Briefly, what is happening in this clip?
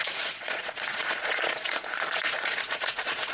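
Thin clear plastic bags crinkling as they are handled and shaken out.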